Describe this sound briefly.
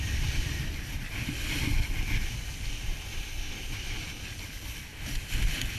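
Snowboard sliding down a groomed slope: a steady rushing scrape of the board on packed snow with a low rumble, swelling into short louder surges several times.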